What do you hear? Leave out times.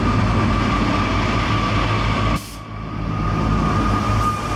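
Pacer diesel railbuses, among them Class 144 unit 144021, running at the platform and pulling away: a continuous diesel engine drone with a steady low hum.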